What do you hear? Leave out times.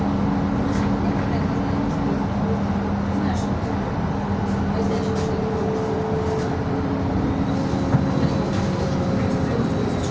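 City bus driving along, heard from inside the passenger cabin.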